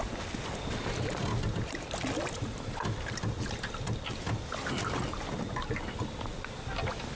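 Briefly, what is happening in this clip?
Handling noise in a small fishing boat.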